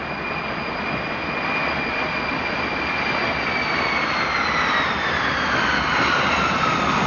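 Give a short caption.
Jet aircraft passing.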